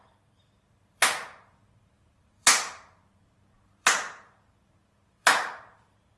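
Four single hand claps, about one every second and a half, each followed by a short decaying ring of reverberation and slap-back echo off the bare plywood walls and ceiling of an empty, untreated studio room: a clap test of the room's acoustics before any acoustic treatment goes in.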